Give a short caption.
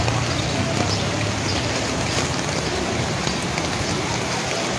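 Steady rain falling, with many small drop ticks on nearby surfaces.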